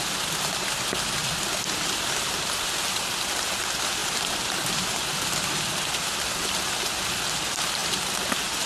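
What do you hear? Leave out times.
Steady rain falling: an even hiss, with a few sharper single drops ticking on a surface now and then.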